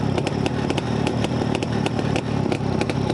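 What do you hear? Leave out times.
Jawa 360 motorcycle's 350 cc two-stroke twin engine idling steadily.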